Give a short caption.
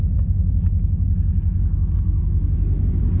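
A 350 small-block V8 with a freshly installed FIRST TPI intake and cast-iron Vortec heads, in a 1989 Pontiac Trans Am, idling nice and smooth with a steady low rumble.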